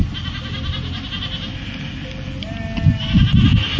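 A grazing flock of sheep and goats, with one clear bleat about two and a half seconds in, lasting about half a second. Near the end come several dull low thumps, louder than the bleat.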